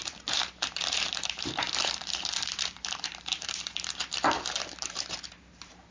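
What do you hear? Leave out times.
A small clear plastic bag crinkling and crackling as a hand handles it to get a fossil out.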